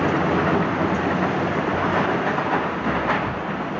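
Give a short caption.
Mobile jaw crusher and screening plant running steadily: a continuous heavy rumble and rattle of rock passing through the machinery, over the drone of diesel engines.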